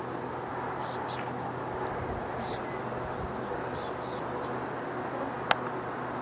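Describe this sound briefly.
Four jet engines of a Boeing 747SP, heard from a distance while it taxis and turns onto the runway: a steady low rumble with a faint hum.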